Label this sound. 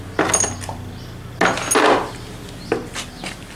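hand tools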